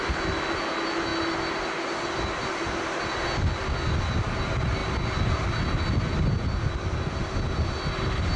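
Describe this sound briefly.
Rolls-Royce Trent XWB jet engines of a Japan Airlines Airbus A350-900 running on final approach as it descends to the runway, with a steady low hum over the engine noise. Strong gusty wind buffets the microphone in uneven low rumbles.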